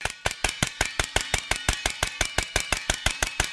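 Freedom Ordnance FX-9 9mm carbine fired semi-automatically in a rapid, even string, about five shots a second, starting a moment in. A metallic ringing carries between the shots.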